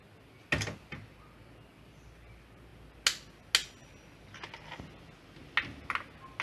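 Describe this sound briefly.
Sharp metallic clicks and clinks of a socket wrench and extension working in the engine's spark plug wells as the new spark plugs are tightened.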